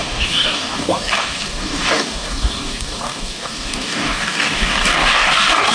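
Water splashing and streaming, with a few faint high chirps early on, then a loud rush of water that builds from about four and a half seconds in and peaks near the end.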